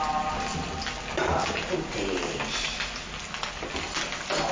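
Small river fish deep-frying in a wok of hot oil, sizzling and bubbling steadily, with a few sharp clicks, the loudest about one and a half seconds in.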